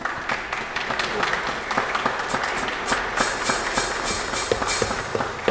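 Congregation applauding in a church sanctuary, many hands clapping steadily for several seconds.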